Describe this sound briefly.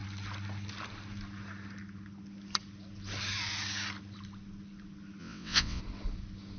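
Steady hum of a small electric motor, most likely the boat's electric trolling motor.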